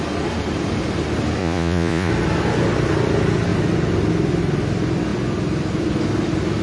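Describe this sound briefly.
Steady street traffic noise: engines running and passing, swelling and fading.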